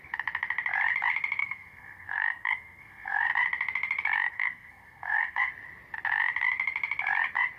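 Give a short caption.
Frogs croaking.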